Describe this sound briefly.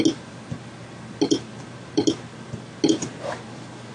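Computer mouse clicking.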